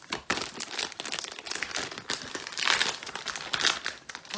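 Clear plastic propeller bag with a paper header card crinkling and rustling in irregular crackles as it is handled and tugged open.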